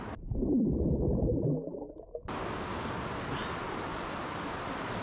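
A loud, muffled stretch of low sound with gliding tones, about two seconds long, that starts and cuts off suddenly. It is followed by a steady hiss of surf and wind on the microphone at a rocky sea shore.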